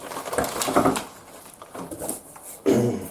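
Light rustling of plastic-bagged parts being handled in a cardboard box, with a brief low voice sound, a murmur, about half a second in and a louder one near the end.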